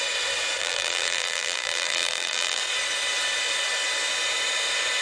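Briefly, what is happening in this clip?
Metal lathe running while a twist drill in the tailstock bores into the metal workpiece in the spinning chuck: a loud, steady, high-pitched machining noise.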